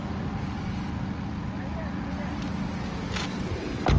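Steady low mechanical hum with faint pitched lines in it, and a faint click about three and a half seconds in.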